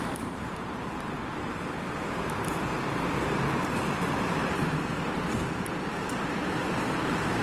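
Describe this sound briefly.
Fire engines' diesel engines running with a steady rumble, mixed with traffic noise.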